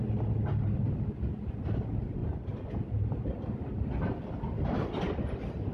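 Freight train of hopper wagons rolling past close by: a steady low rumble with wheels clacking over rail joints every second or so, the loudest clatter about five seconds in.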